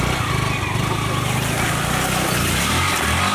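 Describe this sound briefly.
Motorcycle engine ticking over with an even low putter.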